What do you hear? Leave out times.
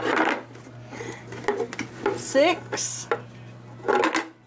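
A young boy's brief, effortful vocal sounds, a non-verbal child's attempts at saying numbers, with a few sharp taps or knocks in between.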